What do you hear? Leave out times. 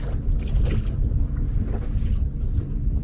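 Bass boat's motor running steadily, with wind rumbling on the microphone and scattered small knocks.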